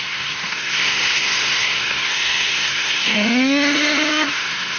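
Steaks sizzling on a hot Blackstone flat-top griddle, a steady hiss that grows louder about a second in.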